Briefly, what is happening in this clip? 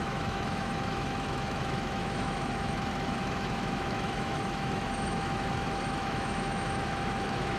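Steady running noise of airport machinery around a parked jet airliner: a constant rumble and hiss with one unchanging mid-pitched whine.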